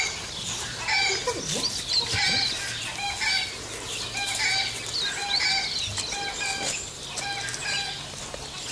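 Hens cackling again and again, the flock's noisy egg-laying cackle after a hen has laid, the calls coming about one or two a second.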